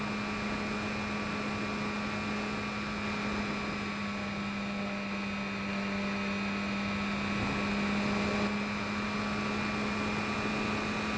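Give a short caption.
E-flite 450 860kv brushless electric motor turning a 10x5 propeller, heard from a camera on board the RC trainer plane in flight: a loud, steady hum at constant pitch, the throttle held level, over a steady hiss of air rushing past.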